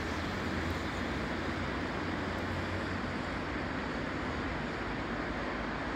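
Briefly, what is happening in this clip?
Steady city road traffic on a multi-lane avenue: cars and motorcycles passing, their engine rumble and tyre noise blended into one continuous wash.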